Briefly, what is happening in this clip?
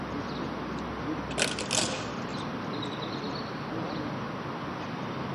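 Steady open-air ambience of a military ceremony broadcast.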